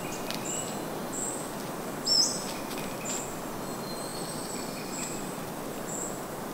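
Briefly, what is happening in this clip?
Woodland ambience at dusk: a steady background rush.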